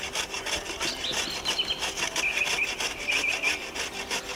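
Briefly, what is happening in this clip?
Ash gourd being grated by hand on a flat stainless-steel grater: steady, rhythmic rasping strokes as the gourd is rubbed back and forth over the metal teeth.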